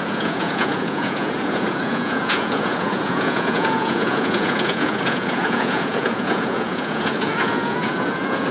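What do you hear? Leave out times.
A flat amusement ride running, a steady rumbling noise of its cars moving around the track, with a few faint, high voices from riders.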